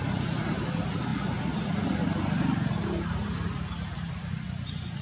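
An engine running steadily, a low hum that swells slightly around the middle.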